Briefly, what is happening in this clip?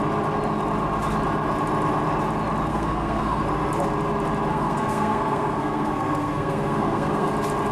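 Inside a moving city transit bus: the steady drone of the engine and drivetrain with road noise, and light rattles now and then.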